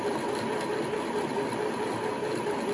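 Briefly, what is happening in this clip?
Aldi Midi sewing machine's motor running steadily, driving the bobbin winder as it fills a bobbin with thread, with a steady whir and hum.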